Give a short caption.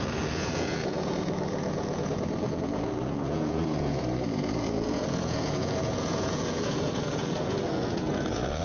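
Motorcycle engines running in a slow group ride.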